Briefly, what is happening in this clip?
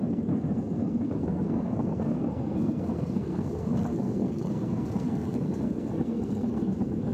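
Jet airliner's engines at takeoff power, heard from inside the cabin: a loud, steady, deep engine and rushing-air noise as the plane leaves the runway and climbs.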